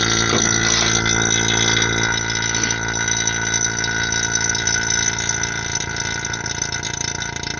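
Electric HVAC vacuum pump running steadily as it evacuates a mini-split's refrigerant line set through the manifold gauges, easing gradually a little quieter as the lines pull down toward vacuum.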